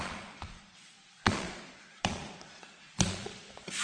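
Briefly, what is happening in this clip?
Wooden rolling pin knocking on a flour-dusted work table as a large sheet of varkey dough is rolled out.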